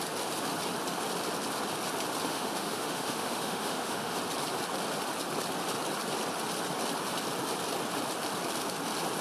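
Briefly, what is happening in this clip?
Small fast stream cascading over rocks in a short waterfall: a steady, unbroken rush of falling water.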